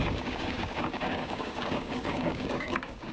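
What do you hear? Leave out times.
Rocky Mountain Instinct full-suspension mountain bike riding down a rough dirt singletrack: tyres crunching over dirt and stones and the bike rattling with many small knocks, under a steady rushing noise.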